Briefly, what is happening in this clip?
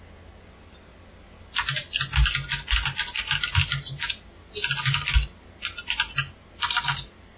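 Typing on a computer keyboard.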